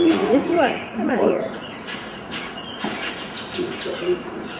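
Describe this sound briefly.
African wild dog pup giving high, bird-like twittering calls while being handled.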